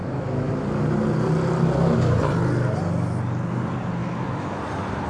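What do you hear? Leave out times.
A motor vehicle passing by on the road.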